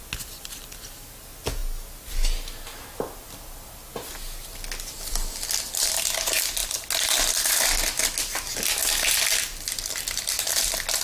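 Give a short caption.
Foil wrappers of 2014 Panini Contenders football card packs crinkling and tearing as the packs are ripped open by hand.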